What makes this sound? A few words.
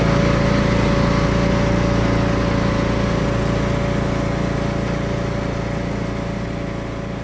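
lawn tractor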